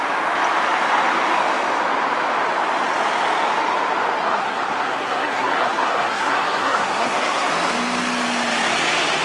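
Alexander Dennis double-decker buses in city-centre traffic: a steady wash of engine and tyre noise as one bus passes close by, with another bus's engine note showing up briefly near the end.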